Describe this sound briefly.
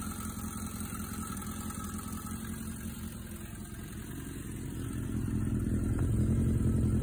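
Suzuki GSX600F's inline four-cylinder engine idling steadily and running quite nicely after standing over a year.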